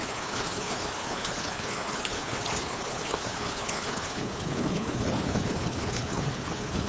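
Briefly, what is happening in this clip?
Steady rain falling.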